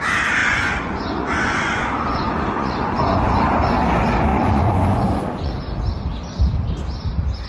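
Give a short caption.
Crows cawing.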